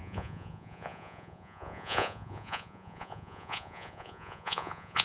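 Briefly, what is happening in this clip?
Rice and fish curry being squeezed and mixed by hand on a metal plate, close to the microphone. It gives irregular sharp, wet clicks and soft squishes.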